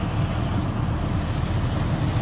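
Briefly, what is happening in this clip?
Steady low rumble of a vehicle driving along a road.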